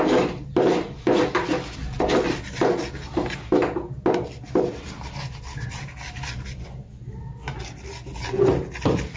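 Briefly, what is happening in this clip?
Kitchen knife cutting through a tray of semolina barfi.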